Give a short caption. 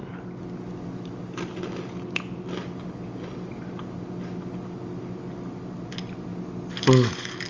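Crunchy pretzel and bread-chip snack mix being chewed, with scattered sharp crunches over a steady low hum.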